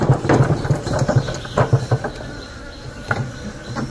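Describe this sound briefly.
Hand-cranked bucket honey extractor spinning comb frames in its wire basket, with a rhythmic rattle and clatter of the crank, frames and metal basket, while honey is spun out of the combs.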